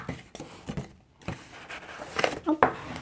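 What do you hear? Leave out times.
Bone folder drawn firmly along scored folds in cardstock: dry scraping of the folder on the paper, with several short, sharp strokes.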